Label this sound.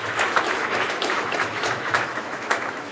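audience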